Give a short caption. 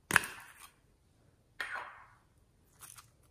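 A small plastic slime container is handled and its lid pulled off: a few light clicks.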